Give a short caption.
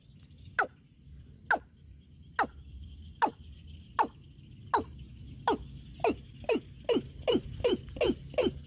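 Watercock calling.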